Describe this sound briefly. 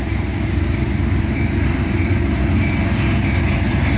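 Amtrak P42DC diesel locomotive approaching slowly, its low rumble building steadily.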